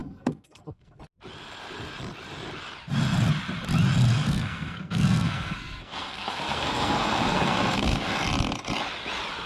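A few light metal clinks and taps, then after a short break an electric rotary hammer drill bores into a concrete floor, running loud and steady with a couple of brief let-ups.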